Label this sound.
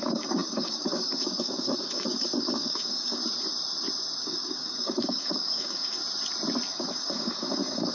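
kestrel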